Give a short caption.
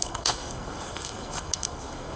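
Dry twigs and thin branches cracking as they are broken up for firewood: a series of sharp snaps at irregular intervals, about a dozen in all.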